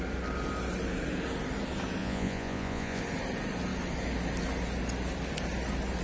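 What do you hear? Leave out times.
Heavy crawler crane's diesel engine running steadily with a low drone, holding a suspended load.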